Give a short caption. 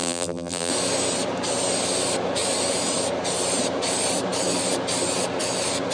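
Steady spraying hiss over a low, even motor hum.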